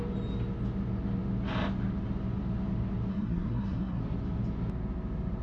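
Daewoo BS106 city bus engine idling steadily, heard from inside the cabin while the bus waits at a red light, with a short hiss about one and a half seconds in.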